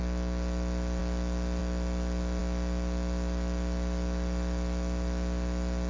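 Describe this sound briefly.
Steady electrical hum with a low buzz and background hiss, unchanging throughout, with no voice or other event.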